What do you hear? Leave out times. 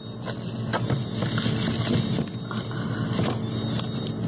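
Plastic bags and packets of frozen food crinkling and knocking as they are shifted around on freezer shelves, with irregular sharp clicks and a steady low hum underneath.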